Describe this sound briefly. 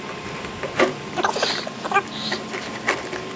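A small cardboard box being handled and opened by hand: a few short scrapes and taps over a steady faint hum.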